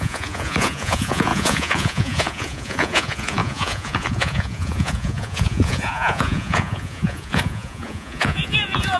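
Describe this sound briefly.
A basketball bounced on an asphalt court during one-on-one play: sharp, irregular smacks of the ball.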